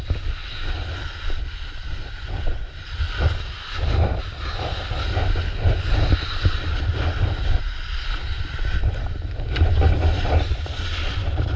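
Wind buffeting an action camera's microphone as skis scrape and carve over snow at speed. The rumble and the hiss of the edges rise and fall in uneven surges.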